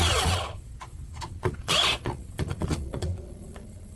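Cordless drill/driver running in short bursts as it drives the screws holding a car-audio speaker into a truck's door panel. There is a burst of about half a second at the start, falling in pitch as the motor winds down, and a shorter burst about two seconds in, with light clicks between.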